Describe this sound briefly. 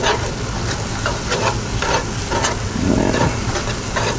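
A small wire whisk scraping and clicking against a cast iron skillet as flour is stirred into butter and mushrooms to cook a roux, with a faint sizzle from the pan.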